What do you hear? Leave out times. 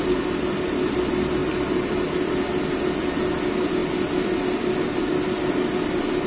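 Diced chicken frying in oil in a pan over a gas burner: a steady sizzling hiss.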